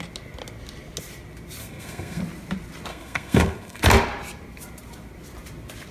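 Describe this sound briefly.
Hands handling a foil bubble-insulation liner inside a plastic portable fridge-cooler, crinkling, with several knocks and clicks from the cooler's lid and latch being shut and opened.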